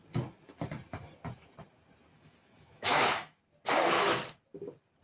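Electric hand blender run in short bursts about half a second long, starting about two and a half seconds in: the motor and blades churn milk and banana in a steel pot, switched on and off about five times.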